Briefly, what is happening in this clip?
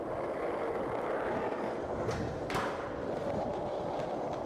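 Skateboard wheels rolling steadily on smooth concrete, with several sharp clacks of the board now and then.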